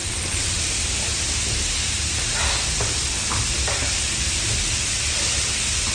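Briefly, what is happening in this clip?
Beef burger patties sizzling steadily on a hot electric griddle, with a few short scrapes and taps of a spatula.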